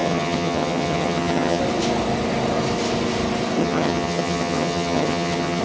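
Steady low hum with several held tones under a faint hiss, typical of a live public-address system with no one speaking into the microphone; a faint click about one and a half seconds in.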